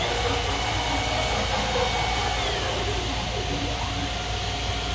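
NEMA 34 closed-loop stepper motors driving the CNC mill's spindle carriage along the fixed gantry: a faint whine rises as the carriage speeds up, holds steady, then falls away as it slows about two and a half seconds in. A steady low hum runs underneath.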